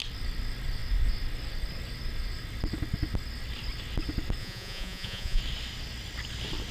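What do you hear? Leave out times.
A steady, high-pitched insect chorus, with scattered sharp clicks and knocks from puppies scuffling and wrestling in a wire pen on grass.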